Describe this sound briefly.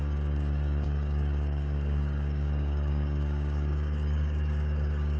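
Electric motor and propeller of an E-flite PT-17 RC biplane running at steady cruise throttle, a low, even drone that holds one pitch throughout.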